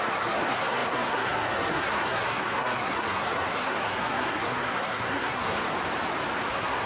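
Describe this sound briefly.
Steady rain falling, an even hiss.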